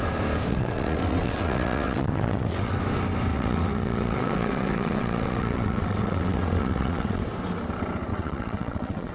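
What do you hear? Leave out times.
ATV engine running while riding along a road, with wind noise.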